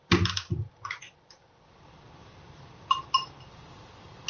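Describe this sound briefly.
A wire whisk clinks rapidly against a glass mixing bowl while stirring meringue into egg-yolk pancake batter, with a ringing tone from the glass. The whisking comes in two long bouts with a short pause between them. A few separate clicks and a dull knock come before it.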